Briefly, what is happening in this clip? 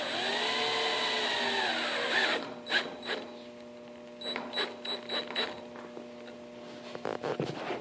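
DeWalt 20V cordless drill driving down worm-drive band clamps on a wooden mast. The motor whine rises and falls in pitch with each run.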